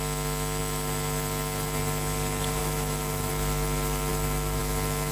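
Steady electrical mains hum with a buzz of many overtones and a hiss above it, unbroken.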